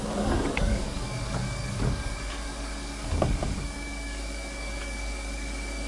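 CNC vertical mill running: its spindle spins up with a rising whine about half a second in, then holds a steady high whine over the machine's low hum, with a few light clicks. The sound stops abruptly just before the end.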